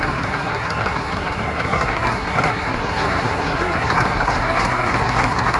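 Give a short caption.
Case IH 2290 tractor's turbocharged six-cylinder diesel engine idling steadily.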